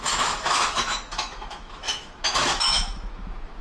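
Tableware clinking and knocking on a table as dishes and utensils are handled and set down: several short clinks, with one sharp knock near the end.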